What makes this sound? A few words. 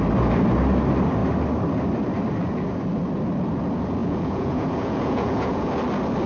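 electric locomotive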